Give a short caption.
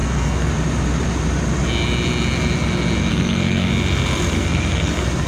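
Car running along at road speed, heard from inside the cabin: a steady engine and road rumble with road and wind noise.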